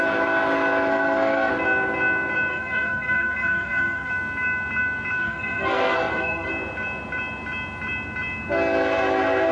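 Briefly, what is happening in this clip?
BNSF diesel freight locomotive horn sounding the grade-crossing signal, long, long, short, long, as the train approaches.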